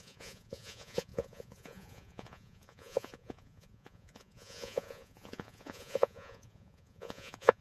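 Irregular sharp knocks, each with a short ring, amid rustling and tearing noises; the loudest knock comes near the end.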